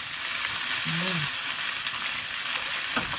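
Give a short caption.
Jackknife clams and sliced onion sizzling in a little liquid in a non-stick frying pan as they are stir-fried with a wooden spatula and chopsticks. A steady hiss runs throughout.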